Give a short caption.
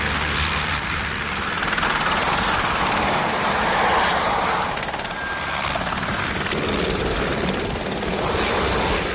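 Alouette II helicopter in flight: steady turboshaft engine and rotor noise, swelling and fading in loudness a few times.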